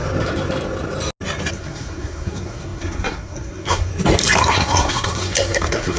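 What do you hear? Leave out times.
Kitchen clatter: a steel saucepan, dishes and cutlery clinking and knocking in short bursts.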